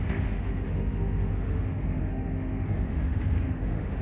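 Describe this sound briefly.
Cabin noise of a Scania K230UB city bus on the move: its diesel engine running with road noise, the engine note shifting up and down with speed. A few brief knocks and rattles come through.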